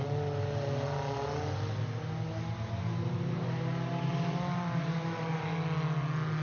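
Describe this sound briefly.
Engines of several figure-8 derby cars racing on a dirt track, repeatedly revving up and dropping back in overlapping waves of rising and falling pitch over a continuous low rumble.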